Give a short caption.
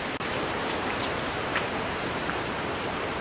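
A steady, even hiss of water in the wet woods, with a few light snaps and rustles of footsteps on the leaf-covered forest floor.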